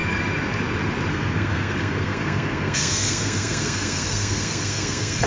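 Rusich metro train standing at the platform: a steady low hum from its equipment, then about halfway through a sudden, steady air hiss from its pneumatic system starts up.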